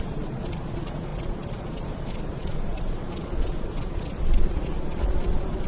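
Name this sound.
cricket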